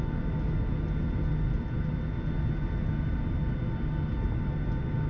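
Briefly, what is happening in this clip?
Boeing 757-300 jet engines at taxi power heard from inside the cabin over the wing: a steady rumble with a steady high whine on top.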